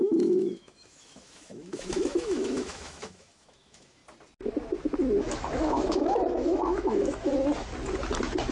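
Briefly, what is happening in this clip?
A flock of feral pigeons cooing, many overlapping coos at once.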